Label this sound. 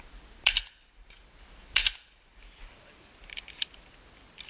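shotgun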